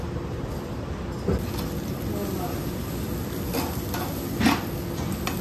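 Duck meat sizzling on a round wire grill grate, with metal tongs clicking against the grate a few times as the pieces are turned.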